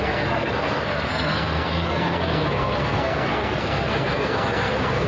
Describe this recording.
At the Plaza de la Encarnation in the evening. The souns atmospher of people sitting and talking on the stairs of the architecture. international city sounds - topographic field recordings and social ambiences